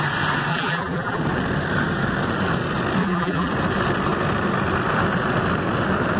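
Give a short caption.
Automatic car wash running, heard from inside the car's cabin: brushes and water spray washing over the bodywork and windscreen make a steady wash of noise.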